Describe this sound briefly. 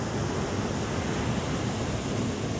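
Ocean surf breaking and washing through the shallows in a steady, continuous roar of whitewater, with wind buffeting the microphone.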